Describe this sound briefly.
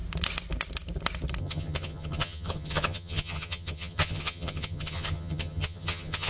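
Logs burning in a wood-stove firebox, crackling and popping continuously over a steady low rumble of the flames.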